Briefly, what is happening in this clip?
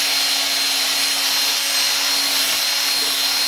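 Cordless drill boring into a rubber piece held in a bench vise.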